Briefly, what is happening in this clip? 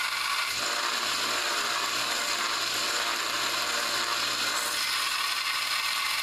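Harbor Freight belt sander running while a coil-spring steel chisel is ground against the belt to sharpen its bevel.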